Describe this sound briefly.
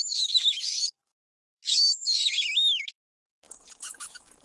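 Bat squeaking: three short runs of high, thin calls that sweep up and down in pitch, separated by brief silences.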